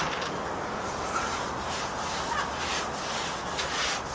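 Hand sanding of dried joint compound on a sheetrock ceiling patch: sandpaper rubbing in a few uneven strokes over a steady low background hum.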